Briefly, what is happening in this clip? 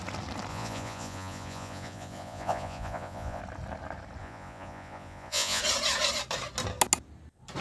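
Pork and jackfruit curry simmering in a steel wok: a steady bubbling hiss.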